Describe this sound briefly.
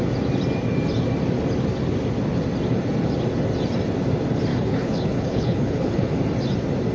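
Steady low rumbling noise with a few faint light ticks scattered through it.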